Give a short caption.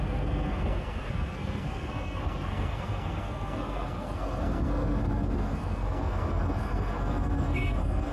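Heavy diesel engines of an excavator and dump truck running steadily at a work site.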